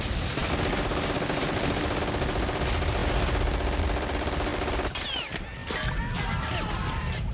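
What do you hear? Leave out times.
War-film battle sound: dense gunfire and explosions.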